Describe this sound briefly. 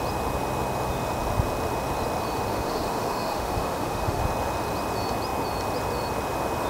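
Woodland ambience: a steady hiss, with small birds giving short high chirps on and off throughout and a faint steady high tone underneath.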